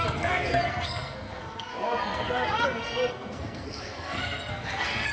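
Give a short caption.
A basketball bouncing on a hardwood gym court during live play, with players and spectators calling out across a large, reverberant gym.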